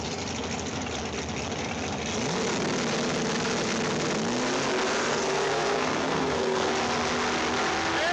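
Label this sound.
race car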